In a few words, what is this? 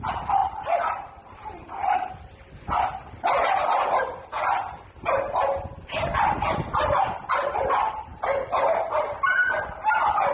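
dog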